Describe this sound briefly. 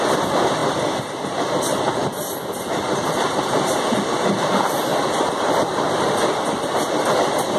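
Indian Railways express passenger coaches rushing past close by on the adjacent track: a steady, loud rush and rattle of wheels on rail with scattered clicks.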